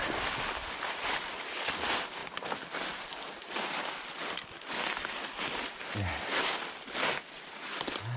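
Close rustling and crackling of dry leaves, twigs and brush being pushed through and handled, dense and loud, dropping away about eight seconds in.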